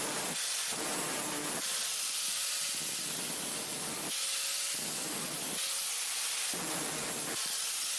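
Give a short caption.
Hand-held angle grinder running loud, its disc grinding a hardened tool-steel cutting blade to a sharp tip.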